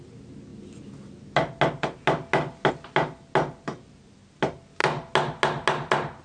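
A narrow chisel being struck in quick light taps as it chops the rim of a drilled hole in a hardwood block: about fifteen taps, nine in a run starting about one and a half seconds in, then a short pause and six more.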